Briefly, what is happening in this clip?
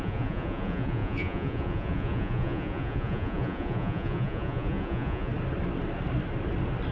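Steady, loud drone of a stopped Amtrak passenger train idling at the platform, its diesel locomotives running to supply power to the cars, with a constant low hum throughout.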